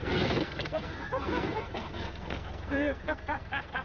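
A 4x4 truck's engine idling with a steady low hum, under indistinct voices. The hum cuts off at the end.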